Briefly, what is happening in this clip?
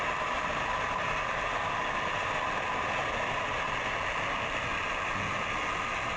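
Battery-powered TrackMaster toy trains running on plastic track: a steady whir of their small motors and rattle of wheels over the track.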